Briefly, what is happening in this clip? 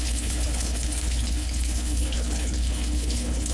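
A sauce sizzling and crackling in a saucepan as it is stirred with metal tongs, over a steady low hum.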